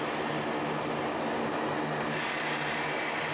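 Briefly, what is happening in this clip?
Saab 2000's two Allison AE2100A turboprop engines running as the aircraft taxis in.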